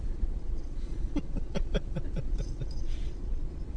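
Someone chuckling in a short run of quick bursts inside a stopped car, about one and a half seconds in, over the steady low hum of the car's idling engine.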